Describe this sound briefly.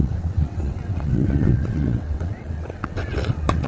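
Tennis rally on a hard court.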